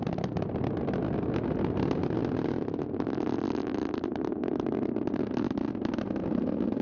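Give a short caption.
Distant SpaceX Falcon 9 launch: the nine Merlin engines of the first stage make a steady low rumble.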